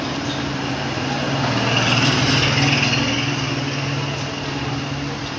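A motor vehicle's engine running steadily, growing louder about one and a half to two and a half seconds in and then fading again, as if passing by.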